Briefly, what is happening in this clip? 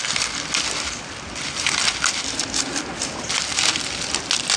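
Irregular crackling and sharp knocks as dry skins are peeled off shallots and a knife taps on a wooden stump chopping board, over the steady buzz of insects.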